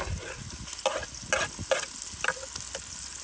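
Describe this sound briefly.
Chicken pieces frying in a pot, stirred with a metal ladle that clinks and scrapes against the pot.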